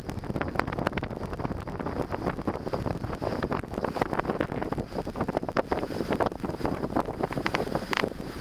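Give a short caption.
Wind buffeting the microphone of a camera at a moving car's window, over steady road and engine noise. A thin, steady high tone runs beneath.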